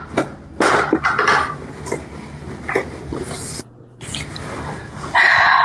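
Short rustling and tearing noises, a few separate ones and then a longer rustle near the end: toilet paper being pulled from a roll and handled.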